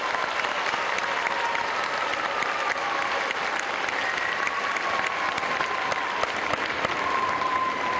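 Audience applauding steadily, dense clapping with a few faint thin whistle-like tones running over it.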